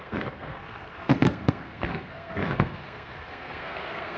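Fireworks display going off: a quick cluster of sharp bangs about a second in, with a few scattered pops before and after over a steady hiss.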